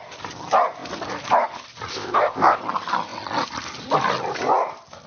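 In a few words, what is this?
dog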